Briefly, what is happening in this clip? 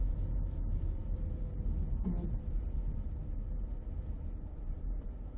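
Car cabin noise while driving on a rain-soaked road: a steady low rumble of tyres and engine, with a handful of short dull thumps at irregular intervals.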